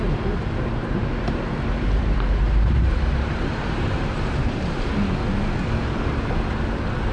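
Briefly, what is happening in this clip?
Vehicle engine and drive noise, a steady low rumble, as it travels a rough trail.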